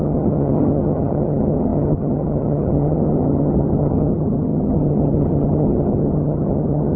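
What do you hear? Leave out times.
Loud, steady rush of whitewater rapids close around a kayak.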